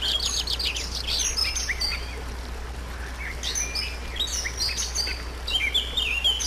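Birds singing and chirping, a dense run of quick high chirps and short falling whistles, over a soft steady rush of small waterfalls. This is a nature-soundscape recording of birdsong and water.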